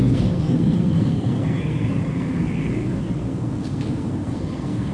埔里鎮桃米里, Nantou County - Bird calls
Bird calls, Aircraft flying through
Zoom H2n MS+XY
Nantou County, Taiwan